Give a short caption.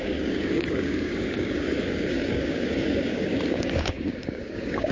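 Clear, rocky mountain stream rushing and splashing over stones, steady.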